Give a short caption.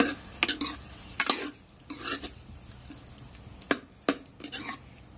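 A steel ladle stirs and scrapes boiled potato pieces through spiced oil in a metal pan. It knocks against the pan at irregular intervals over a faint sizzle of frying.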